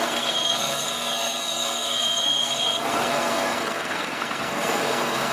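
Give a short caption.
Table-mounted router running with its dust-collection vacuum while a slot is routed through an MDF fence piece. A steady machine noise.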